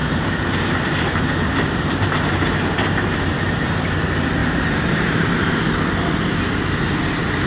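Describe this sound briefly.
Mobile tracked rubble crusher running steadily: its diesel engine drones under a constant rattle of brick and concrete rubble going through the vibrating spring-mounted feeder, with an excavator working right beside it.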